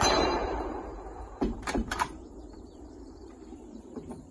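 The report of a Swedish M96 Mauser rifle in 6.5×55 echoing back off the range and dying away over about a second. About two seconds in come three quick clicks.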